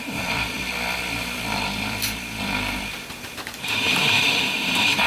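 A man snoring in his sleep, getting louder in the last second or two with a sharp peak near the end.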